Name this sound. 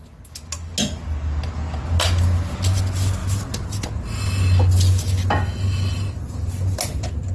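impact wrench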